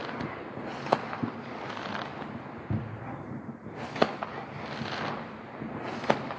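Fireworks going off: four sharp bangs a second or two apart, one deeper than the rest, over a continuous crackling of smaller reports.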